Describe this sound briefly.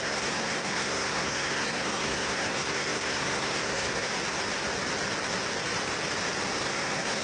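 Fast floodwater rushing over a submerged bridge: a loud, steady, unbroken rushing noise.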